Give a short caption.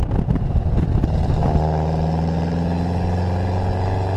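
Datsun Fairlady roadster's four-cylinder engine pulling hard, its note climbing in long pulls broken by brief dips, with wind rushing past the open car.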